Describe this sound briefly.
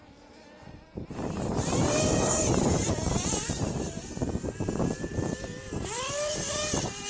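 Small nitro engines of radio-controlled off-road trucks revving up and down.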